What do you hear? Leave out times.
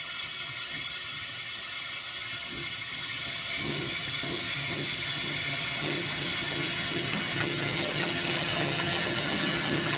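Narrow-gauge steam tank locomotive 764.469 moving slowly past, with steady steam hiss and the knocking of its running gear and wheels on the rails.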